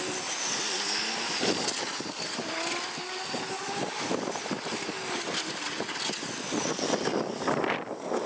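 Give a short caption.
Electric radio-control racing trucks with 17.5-turn brushless motors running laps of a paved oval, their motor whine gliding up and down in pitch as they pass, over a steady hiss.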